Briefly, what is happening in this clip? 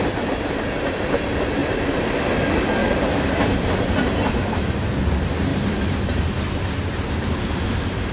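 GE diesel freight locomotives run past at close range.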